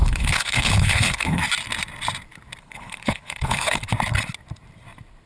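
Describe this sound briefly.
Handling noise on a kayak.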